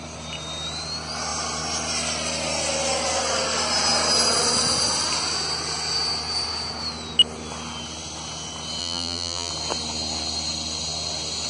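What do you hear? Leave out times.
Radio-controlled model jet flying overhead.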